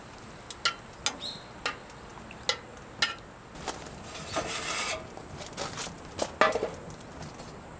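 Camp cookware and utensils clinking and knocking: a string of sharp, separate metallic clicks, some briefly ringing, with a short rushing noise about halfway through.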